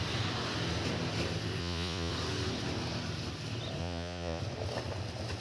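Small motorcycle engine idling steadily, a low even hum.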